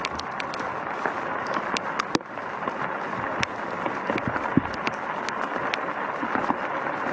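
Rain falling on apple tree leaves: a steady hiss with many scattered sharp drips.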